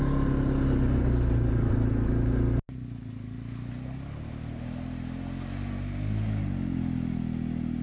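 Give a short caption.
ATV engine revving up and down again and again as the quad churns through mud.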